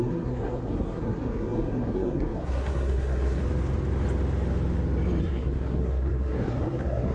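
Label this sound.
jet ski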